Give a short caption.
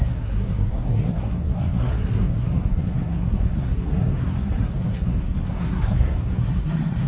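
Off-road truck's engine working under load as it crawls up a steep rock slab, heard from a distance with low rumble from wind on the microphone.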